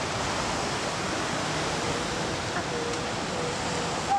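Steady wash of surf, with faint drawn-out wavering calls of northern elephant seal pups from about halfway in and one short, louder cry near the end.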